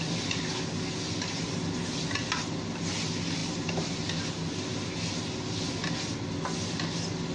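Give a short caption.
Marinated chicken pieces sizzling in a hot oiled wok with garlic and shallots, stirred with a wooden spatula that scrapes and taps the pan.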